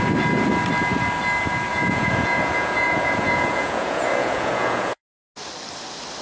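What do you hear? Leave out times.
Railway level-crossing warning bell ringing as a steady chime over a rushing background.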